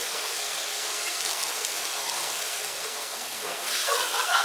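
Thinly sliced lamb sizzling on a hot cast-iron Genghis Khan grill pan: a steady hiss, a little louder near the end as the meat is turned with tongs.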